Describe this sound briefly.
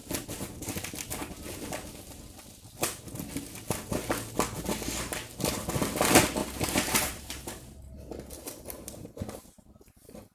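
Plastic bubble-wrap packaging crinkling and crackling as it is handled and pulled open.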